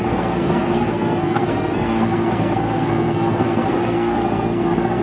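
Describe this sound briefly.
A motor running steadily.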